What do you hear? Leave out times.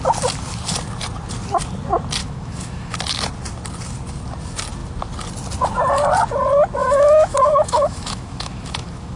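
Backyard hens clucking and making short calls in a few brief bursts.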